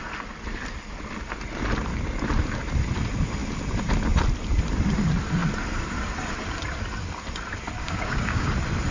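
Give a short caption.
Mountain bike rolling down a dirt trail: wind noise on the microphone over a low rumble of tyres on rough ground, with scattered small clicks and rattles. The loudness rises and falls as the ride goes on.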